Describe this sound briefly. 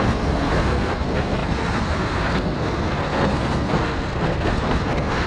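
Loud, steady rush of wind over the microphone of a camera strapped to a peregrine falcon's back while she flies.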